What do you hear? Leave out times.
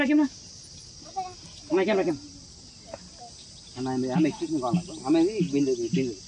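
A steady, high-pitched drone of insects, with people's voices calling out in short bursts over it.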